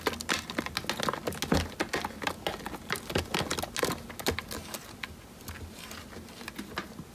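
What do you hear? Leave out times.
A rapid, irregular flurry of light clicks and scratches, like a baby tegu's claws skittering on a hard plastic tub, thinning out to scattered clicks after the midpoint.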